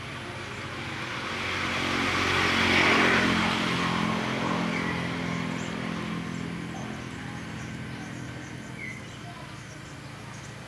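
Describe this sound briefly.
Two motor vehicles passing one after the other.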